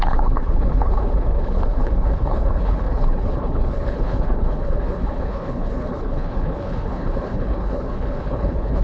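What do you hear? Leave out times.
Suzuki Every kei van driving on a snow-covered road, heard from inside the cabin: a steady low rumble of engine and tyres.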